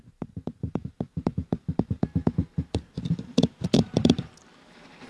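Crowd applauding: separate hand claps that grow thicker and louder, then die away about four and a half seconds in.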